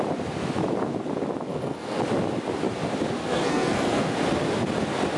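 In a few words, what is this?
ocean waves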